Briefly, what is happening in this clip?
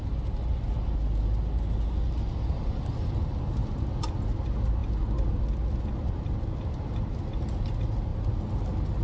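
Road noise inside the cabin of a car driving on a wet highway: a steady low rumble from the tyres and engine, with a few faint ticks now and then.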